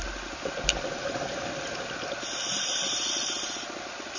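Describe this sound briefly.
Scuba breathing heard underwater.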